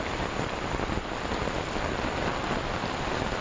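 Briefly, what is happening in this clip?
Heavy rain falling steadily on a paved lane, roofs and foliage: a dense, even hiss with no letup.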